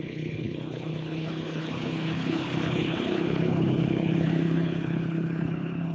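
A vehicle engine running, growing louder to a peak a little past the middle and easing off near the end, as a vehicle passes close by.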